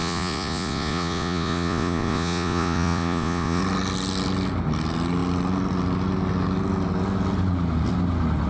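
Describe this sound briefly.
Tractor-pull engines running loudly and steadily: the pulling tractor and the pull sled's own engine.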